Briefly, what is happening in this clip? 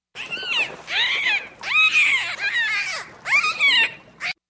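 A series of animal calls.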